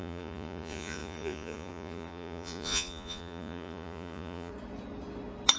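Kitchen utensils clinking and knocking against a ceramic plate and a granite mortar as cooked rice is scraped off the plate into the mortar: a few light clicks, then one sharper clink about five and a half seconds in.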